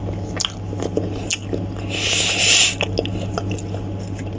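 A person chewing a mouthful of fried chicken and waffle fries close to the microphone, with a louder half-second burst a little over two seconds in. A few sharp clicks come from a metal fork against the baking tray.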